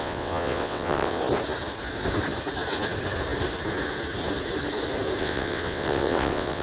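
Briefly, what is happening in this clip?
Passenger train coaches running on the track, heard from a window of the moving coach: a steady rushing running noise with wheels clattering over the rail joints.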